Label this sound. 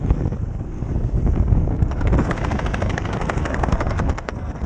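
parachute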